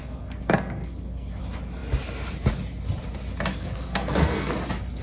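Plastic serving spoons knocking and scraping against a baking dish and a metal serving tray: a handful of light, separate knocks spread through, over a steady low hum.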